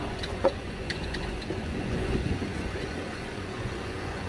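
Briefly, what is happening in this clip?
Troller 4x4 off-roaders crawling a rocky dirt trail.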